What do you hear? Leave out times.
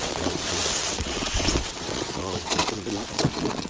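Indistinct voices talking, with a low rumble underneath.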